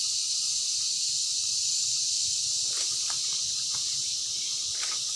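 Steady high-pitched chorus of insects, with a few faint footsteps about halfway through and again near the end.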